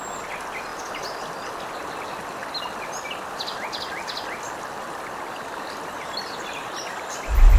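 Steady rush of running water with many short bird chirps scattered over it. A loud, deep boom comes about seven seconds in.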